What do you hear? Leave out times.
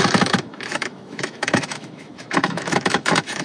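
Plastic dashboard trim panel being pried and pushed with a plastic trim removal tool: irregular clicks, taps and scraping of plastic on plastic as the panel's retaining clips hold and snap back down.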